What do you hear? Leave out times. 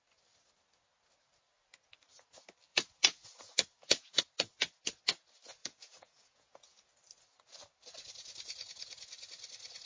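Footsteps and twigs crunching and snapping in snow-covered woodland.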